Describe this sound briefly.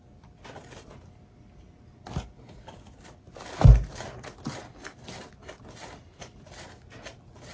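Scattered light clicks and crinkling with three sharp knocks.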